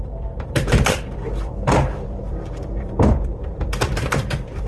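A deck of oracle cards being shuffled by hand: a series of separate, irregularly spaced sharp card slaps and taps, with a quick run of them about four seconds in.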